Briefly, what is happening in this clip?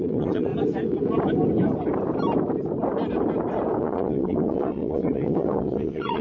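Wind buffeting the microphone in a steady, loud rumble, with muffled, indistinct voices breaking through now and then.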